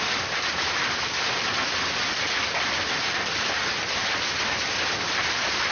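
Hail mixed with heavy rain pelting pavement, a steady dense hiss with no breaks.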